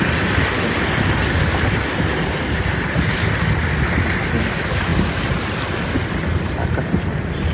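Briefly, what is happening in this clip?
Heavy tropical downpour: rain falling hard in a steady, dense hiss.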